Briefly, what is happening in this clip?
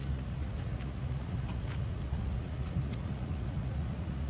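Steady low outdoor rumble of wind and distant vehicle noise.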